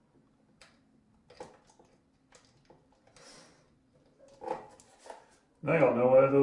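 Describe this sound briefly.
Small clicks and rustles of a wire end being worked by hand at a metal mounting bracket.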